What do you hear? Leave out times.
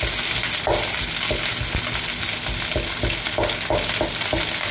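Fried rice with scrambled egg sizzling in a frying pan as a wooden spatula stirs and scrapes through it, with irregular knocks of the spatula against the pan.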